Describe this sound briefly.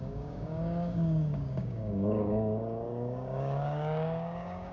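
A car accelerating away under throttle.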